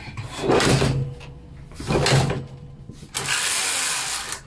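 Silver Reed knitting machine carriage pushed along the needle bed: two short knocks, then a noisy run of about a second near the end. The newly fitted sponge bar holds the needles tight, so the carriage moves stiffly.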